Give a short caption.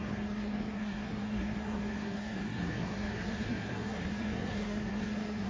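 Steady mechanical hum of room ventilation, holding one constant low tone over a rushing background, with a few soft knocks.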